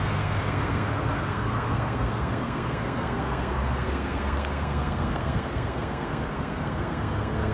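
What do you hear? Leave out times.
Low, steady diesel engine rumble over outdoor traffic noise as a Metrolink commuter train approaches.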